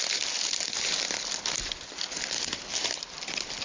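Dry leaf litter and dead plant stems rustling and crackling in a steady, irregular run of small snaps as someone pushes through undergrowth.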